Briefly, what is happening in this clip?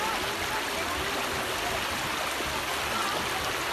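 Steady rush of river water as children wade and splash in the shallows around inflatable tubes, with faint children's voices.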